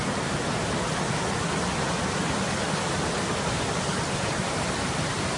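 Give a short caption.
Muddy floodwater of a rain-swollen river rushing in turbulent rapids: a steady, unbroken rushing noise.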